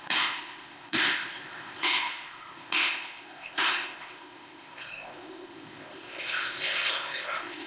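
Six sharp knocks, evenly spaced a little under a second apart, each dying away quickly, followed about six and a half seconds in by a softer rushing swell.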